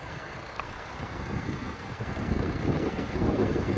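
Hyundai Santa Fe CM idling, a low steady rumble, with uneven low noise that grows louder in the second half.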